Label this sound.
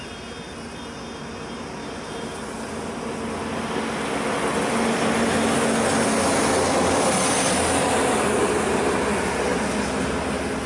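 vehicle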